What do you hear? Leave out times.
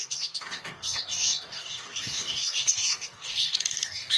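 A flock of caged lovebirds chattering with rapid, high-pitched chirps and squeaks throughout.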